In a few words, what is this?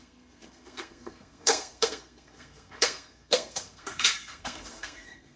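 knocks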